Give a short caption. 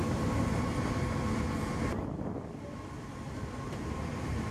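Alstom NS-16 rubber-tyred metro train running between stations, heard from inside the driver's cab: a steady running rumble with faint humming motor tones.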